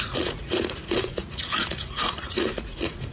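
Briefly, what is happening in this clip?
Hard clear ice being bitten and chewed.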